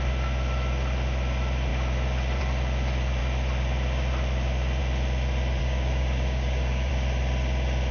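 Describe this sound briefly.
John Deere compact tractor's diesel engine running steadily while it powers a three-point hitch post hole digger auger boring into clay.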